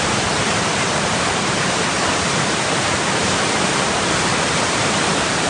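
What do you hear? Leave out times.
A rain-swollen river in flood, its muddy water rushing and churning over rocks in a loud, steady roar of whitewater.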